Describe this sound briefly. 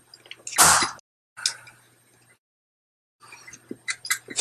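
Plastic rod ends of RC car turnbuckles being pressed by hand onto ball studs, with small clicks and rattles of handling.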